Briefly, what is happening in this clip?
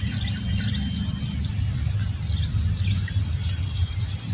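Outdoor swamp ambience: a steady low rumble with a steady high hiss, and scattered faint bird chirps.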